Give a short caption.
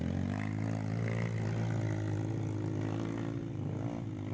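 Trail motorcycle engines revving hard under load as the dirt bikes climb a steep dirt hill, the pitch repeatedly rising and falling with the throttle. The sound breaks off sharply a few times.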